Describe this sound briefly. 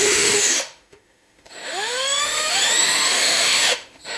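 Hand-held power drill with a step drill bit boring and deburring holes in the thin steel wall of a tin can, in a series of short runs with pauses between them.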